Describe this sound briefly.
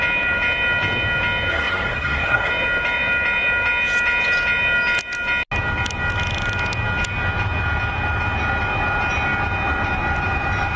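Railroad grade-crossing warning bells ring steadily over the rumble and wheel noise of passing trains. First comes a Metra commuter train led by an F40PH diesel locomotive.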